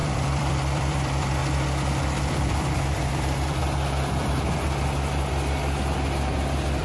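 Yanmar rice combine harvester running while cutting rice, heard at close range: a steady, loud low engine hum with a dense rushing noise from the working machinery over it.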